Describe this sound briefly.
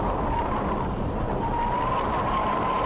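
Storm wind at sea: a loud, steady rush of gale and spray noise with a high, wavering whistle, typical of wind howling through a ship's rigging and superstructure.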